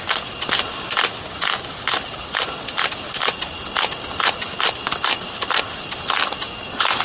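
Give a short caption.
Metal parts clinking and scraping as metal rings and a steel spindle are handled and fitted on a small lathe headstock casting, some clinks ringing briefly.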